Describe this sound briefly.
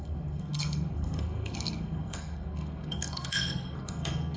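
Steel spoon clinking and scraping against a glass bowl and a plastic mixer jar while soaked fennel seeds are spooned in: scattered light clicks.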